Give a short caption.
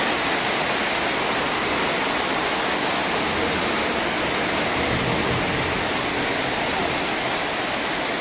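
Heavy rain pouring down in a steady, dense hiss.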